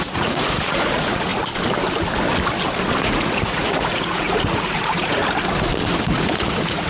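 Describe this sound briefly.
Leaves and branches rustling and twigs crackling and snapping as a person pushes through dense brush and drags a long cut branch, in repeated spells of louder rustling.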